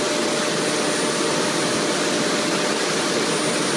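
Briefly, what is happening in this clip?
Induction hardening rig running on a rotating shaft: a steady rushing noise of quench water spray and machinery, with a thin high whine that comes and goes.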